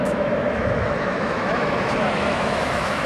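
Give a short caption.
Twin-engine jet airliner's engines running on final approach and landing: a steady rushing noise with a constant whine-like tone through it, slowly growing quieter as the plane moves away down the runway.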